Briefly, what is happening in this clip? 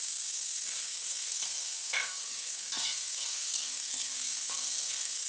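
Onions, bell pepper strips and ginger sizzling in hot oil in a wok while a spatula stirs them, its scrapes and knocks against the pan coming now and then over the steady sizzle.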